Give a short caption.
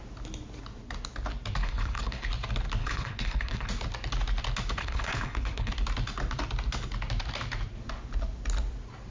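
Typing on a computer keyboard, in several bursts of quick keystrokes with short pauses between them, as text is entered into form fields.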